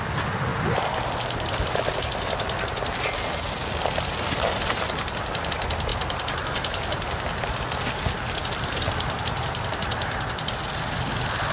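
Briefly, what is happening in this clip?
Lawn sprinkler running: a rapid, steady ticking.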